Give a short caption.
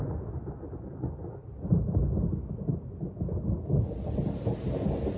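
Thunder rumbling in rolling surges.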